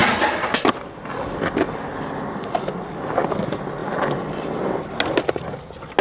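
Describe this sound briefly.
Skateboards rolling on smooth concrete, their wheels making a steady rumble, broken by several sharp clacks as the boards pop and land.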